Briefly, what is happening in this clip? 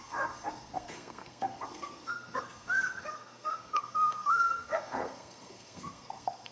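Border Collie puppies yipping as they wrestle in play: many short high-pitched yips.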